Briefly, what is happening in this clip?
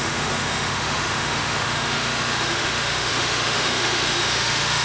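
BCS 712 walk-behind rear-tine tiller's small gasoline engine running steadily as the tines churn soil.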